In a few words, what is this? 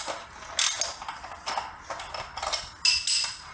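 ratchet wrench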